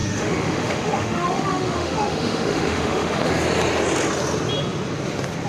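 Steady street background noise: a continuous hum of traffic with faint voices.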